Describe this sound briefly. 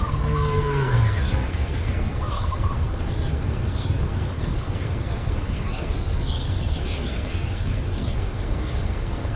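A flock of small birds chirping, with many short, high chirps overlapping throughout and a few lower trilling calls, under a steady low rumble of outdoor background noise.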